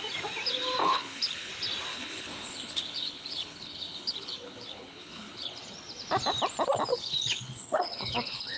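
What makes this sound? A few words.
chicken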